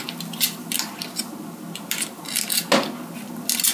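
An African grey parrot's beak making irregular sharp clicks and small crunches as it nibbles at a wooden chew toy, with one louder snap about three seconds in.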